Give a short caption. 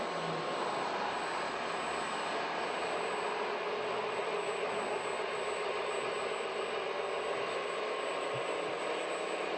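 Radio-controlled scale construction machines running steadily: the onboard engine sound system and hydraulics of a Liebherr 956 excavator model working its boom.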